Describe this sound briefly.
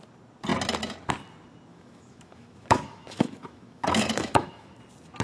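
Basketball bouncing on an asphalt driveway and sneakers hitting the pavement during a dunk run-up: a string of sharp single thuds.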